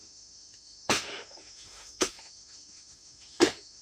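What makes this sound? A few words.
palm harvesting tool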